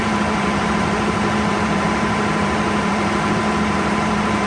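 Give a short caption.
Gardner 6LXB six-cylinder diesel engine running a generator set at a steady constant speed, with an even hum and a higher steady whine.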